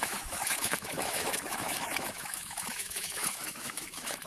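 Muddy water splashing and sloshing as a hand swishes a plastic toy van back and forth to wash the mud off it, with a short break near the end.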